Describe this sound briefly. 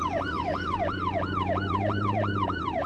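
Police siren sounding a fast yelp.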